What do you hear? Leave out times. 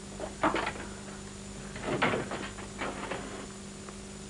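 A steady electrical hum on an old soundtrack.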